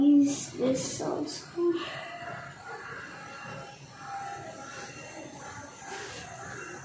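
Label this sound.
voice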